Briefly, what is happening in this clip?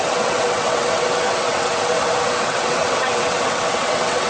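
Steady rushing noise of a gas wok burner running under a wok.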